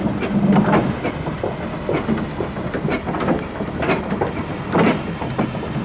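Steam traction engine running, its flywheel turning, giving a string of unevenly spaced exhaust chuffs and mechanical knocks over a noisy background.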